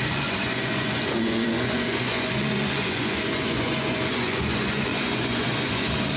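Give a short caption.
Upright vacuum cleaner running steadily with a constant whine.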